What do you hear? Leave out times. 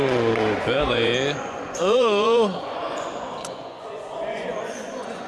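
Basketball game on a hardwood gym court: the ball bounces and thuds on the floor with sneaker noise, echoing in the large hall.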